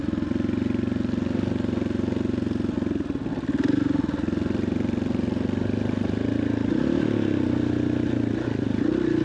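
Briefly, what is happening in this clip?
KTM 500 XCF-W dirt bike's single-cylinder four-stroke engine running under way on a trail, its pitch rising and falling with the throttle, with some clatter from the bike.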